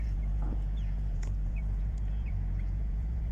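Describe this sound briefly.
Chickens clucking quietly.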